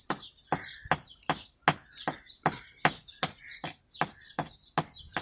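A small metal blade tapping and scraping against glazed ceramic tiles, about three sharp taps a second, chipping stuck cement off the tiles. Birds chirp faintly between the taps.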